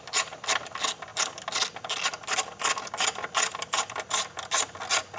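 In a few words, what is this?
ratchet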